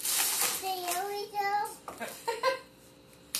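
A young child's voice making drawn-out vocal sounds. Near the start there is a rustle of a plastic bag of dry brownie mix being shaken out, and near the end one sharp clap of hands.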